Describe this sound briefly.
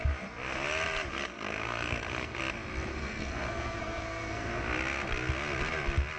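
Honda 450R's single-cylinder four-stroke engine running hard over rough off-road ground, its revs rising and falling with throttle and gear changes, with frequent thumps from the bumps.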